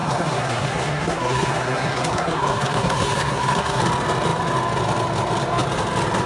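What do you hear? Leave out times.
Ryobi leaf blower-vacuum running steadily in vacuum mode, drawing leaves up its tube into the bag: a continuous motor and fan whine whose pitch wavers slightly, over a rush of air.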